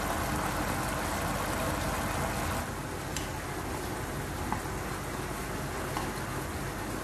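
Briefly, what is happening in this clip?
Pork pieces simmering in thick char siu sauce in a frying pan: a steady bubbling sizzle as the sauce reduces, shifting in level a couple of times.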